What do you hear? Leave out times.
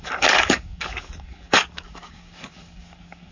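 Hard plastic squid jigs clacking against each other and against a clear plastic tackle box as they are picked up and rearranged by hand.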